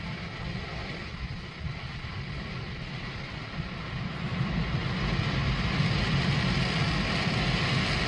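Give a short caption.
A single Raptor rocket engine (SN29) firing during Starship SN6's 150-metre hop.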